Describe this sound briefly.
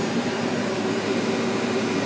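2001 Topper TNL-100A CNC turning center running under power: a steady machine hum with a faint steady whine and a few faint ticks.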